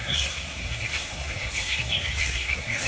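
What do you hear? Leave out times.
Birds chirping in quick, repeated short calls, over a low steady rumble of outdoor noise.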